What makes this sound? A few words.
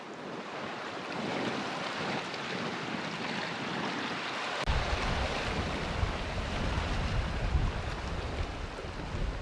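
waves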